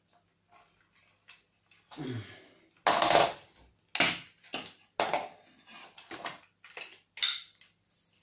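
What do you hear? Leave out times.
Hard plastic parts of a PUPPYOO WP521 stick vacuum being handled and snapped together.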